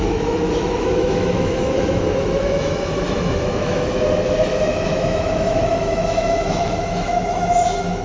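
MRT train pulling out of the station, its electric traction motors whining in a slowly rising pitch over a steady rumble. The sound cuts off suddenly near the end.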